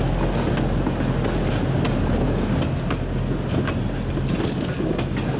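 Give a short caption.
A narrow-gauge field-railway diesel locomotive running past with a steady low engine note.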